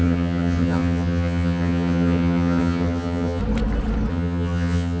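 Ambience aboard a hand-rowed boat on a river: a steady low rumble with a held hum, water noise, and a few light knocks.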